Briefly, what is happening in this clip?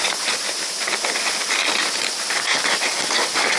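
Folded paper rustling and crinkling as origami units are handled and slotted together into a modular paper ball, with many small irregular clicks and scratches.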